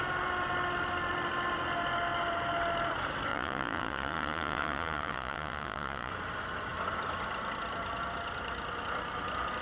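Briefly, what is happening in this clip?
Vintage farm tractor engine running steadily under way, heard from on board.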